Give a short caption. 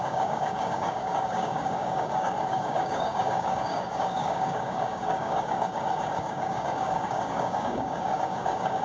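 A steady mechanical hum from a running motor, with one constant mid-pitched tone over an even whir and no change in speed.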